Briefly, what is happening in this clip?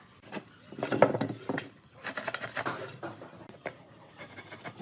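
Irregular knocks, clatters and short scrapes of wooden pallet boards and hand tools being worked and handled.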